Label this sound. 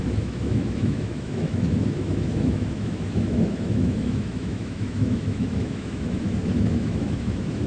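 thunder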